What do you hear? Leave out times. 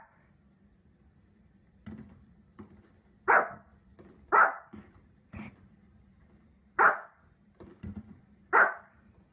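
Small spitz-type dog barking.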